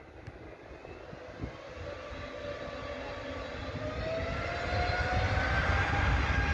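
Airbus A320 jet engines spooling up to takeoff power: a whine that climbs steadily in pitch and grows louder. A deep rumble builds from about four and a half seconds in as the airliner begins its takeoff roll.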